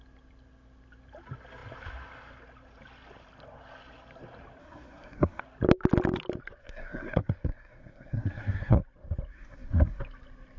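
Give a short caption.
Muffled water noise picked up by a GoPro underwater in a swimming pool: irregular heavy thumps and surges as swimmers kick and splash around it, with knocks as the camera tips over.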